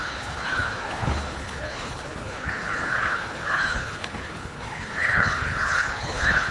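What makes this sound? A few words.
crow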